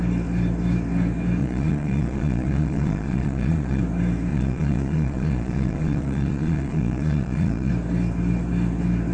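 A steady low hum with a constant tone and a faint hiss, unchanging throughout.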